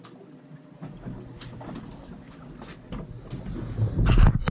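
Low rumble of wind buffeting the camera microphone on an open boat, with scattered small clicks, building about four seconds in to a few loud bumps as the camera is handled.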